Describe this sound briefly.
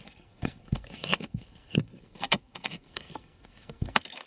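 Plastic dashboard trim cover on a Mercedes-Benz W202 being pried loose with a plastic trim tool: irregular clicks, scrapes and rattles of plastic on plastic.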